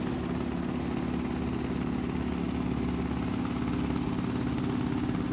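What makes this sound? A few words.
boat engine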